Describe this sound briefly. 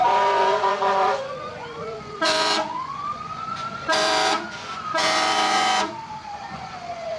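Fire engine siren winding slowly down in pitch, broken by four loud blasts of a fire engine's air horn, the last the longest.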